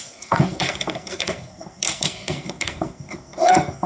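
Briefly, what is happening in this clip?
Plastic Lego bricks clicking and clattering as they are handled and pressed onto a build: irregular sharp clicks and taps.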